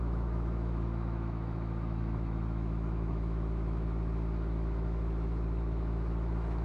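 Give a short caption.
Mazda MX-5's four-cylinder engine and stock exhaust, cruising.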